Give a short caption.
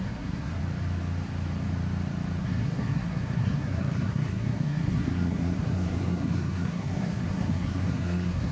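A vehicle engine running steadily at low speed, slowly growing louder as it approaches across the field.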